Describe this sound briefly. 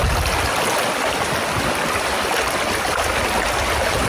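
Muddy creek water rushing through a breach opened in a beaver dam: a steady churning, gurgling flow as the dammed water drains out.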